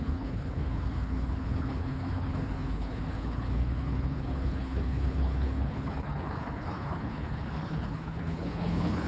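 City road traffic: a steady rumble of cars and motorbikes. An engine hum holds one pitch for about the first half, and another comes in briefly near the end.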